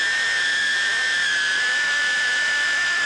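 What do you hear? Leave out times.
The tiny brushless motors and propellers of a Happymodel Mobula6 HD 1S micro quadcopter whining at a steady high pitch in low flight, heard through its onboard camera.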